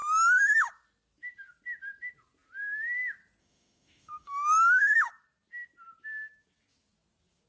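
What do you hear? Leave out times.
Black-naped oriole (kepodang) calling.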